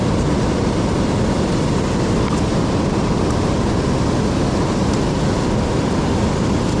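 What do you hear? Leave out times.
Steady rushing of a waterfall running high after two days of rain.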